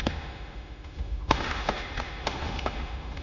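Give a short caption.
Badminton rally.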